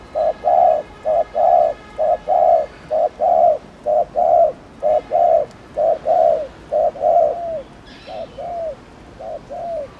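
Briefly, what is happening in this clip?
Male spotted dove giving the rapid bowing coo ('gù'), an excited display call.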